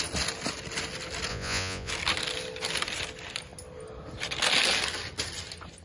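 Cotton fabric rustling as a white kurta is handled, unfolded and spread flat by hand, with a louder rustle about four and a half seconds in.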